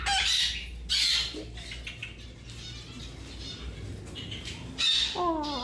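Green-cheeked conures squawking harshly in their cage: loud squawks about half a second in, about a second in and again about five seconds in, with softer chatter between.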